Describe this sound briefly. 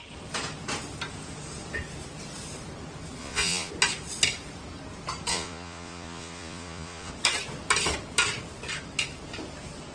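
Kitchen clatter: metal utensils and dishes clinking in irregular clusters of sharp knocks, over a steady low hum.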